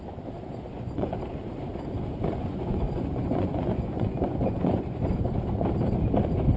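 Dirt bike bumping over a rough trail: irregular knocks and rattles over a rumble that grows steadily louder.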